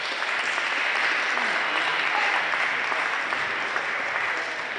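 Spectators clapping: a burst of applause that builds quickly, holds, and eases slightly near the end.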